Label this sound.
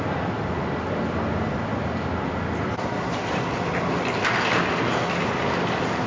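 train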